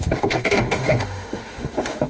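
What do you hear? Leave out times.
Plastic PVC drain fittings being handled and fitted together by hand, with a run of clicks, knocks and rattles.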